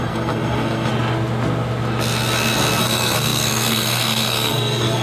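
Table saw with a stacked dado blade running with a steady hum, then cutting a shallow groove in a plywood drawer piece from about two seconds in until near the end.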